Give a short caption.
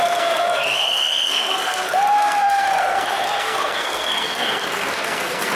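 Spectators in a hall shouting and cheering a fight, with clapping.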